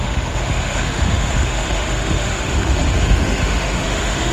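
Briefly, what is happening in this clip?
Mercedes-Benz Actros 1843 tractor unit's 12.8-litre straight-six diesel idling steadily.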